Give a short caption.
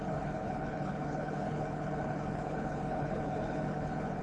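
Truck-mounted DTH cum rotary water well drilling rig running steadily with a constant mechanical drone.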